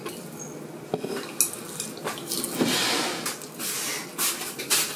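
Soft clinks and taps of chopsticks and tableware during a meal, with a slurping sip from a small cup about three seconds in.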